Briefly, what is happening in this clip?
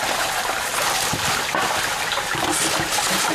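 Water splashing and sloshing as bamboo tube fish traps are handled in a shallow rocky stream, with the bamboo knocking now and then.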